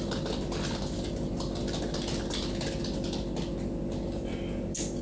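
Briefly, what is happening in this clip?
Typing on a computer keyboard.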